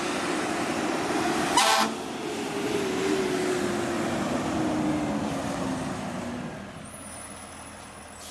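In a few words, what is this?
fire truck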